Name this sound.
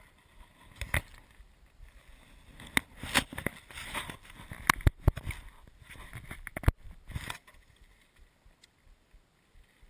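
boat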